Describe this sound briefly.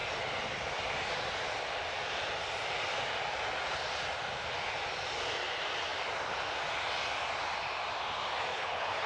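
Distant airliner jet engines as a low, steady rumble.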